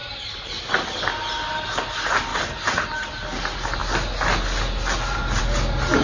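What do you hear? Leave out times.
Marker writing being wiped off a whiteboard with a hand-held duster.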